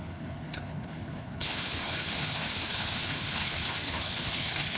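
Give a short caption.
Pork slices and onion frying in a non-stick frying pan, with a steady sizzle and occasional clicks of wooden chopsticks against the pan.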